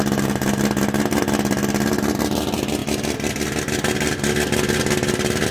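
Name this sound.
car engine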